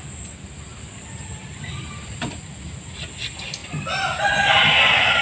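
A rooster crowing once, a long crow starting a little past three and a half seconds in, with a few faint knocks of wooden boards being handled before it.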